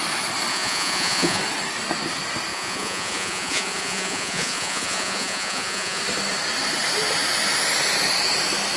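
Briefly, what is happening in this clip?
Topex 44E106 mini butane torch.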